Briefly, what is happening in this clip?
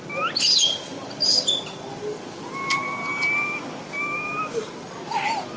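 Baby long-tailed macaque crying: a series of short, thin, pitched coo-like calls, some rising and falling.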